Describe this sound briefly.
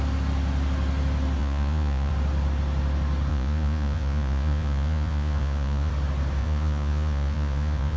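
Mercedes-AMG G65's twin-turbo V12 idling steadily.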